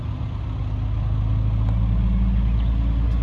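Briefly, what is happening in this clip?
KiHa 120 single-car diesel railcar departing: the diesel engine works harder as it pulls away.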